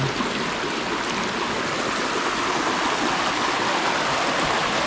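Mountain stream water running steadily.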